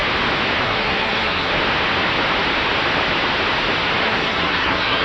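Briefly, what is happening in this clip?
Onboard-camera sound from an E-flite A-10 64 mm electric-ducted-fan RC jet in flight.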